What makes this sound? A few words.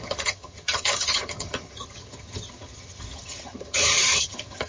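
drill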